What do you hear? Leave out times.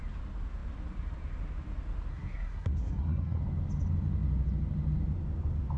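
Utsunomiya Light Line HU300-series tram running on its rails: a steady low rumble of wheels on track, with a high electric motor whine that slowly falls in pitch as it slows and a swelling rush as it comes close. After a sudden cut, a tram's motor whine rises in pitch as it pulls away.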